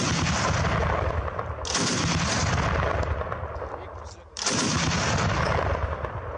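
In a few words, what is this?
machine gun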